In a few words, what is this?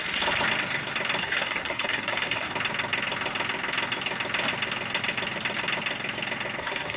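tractor engine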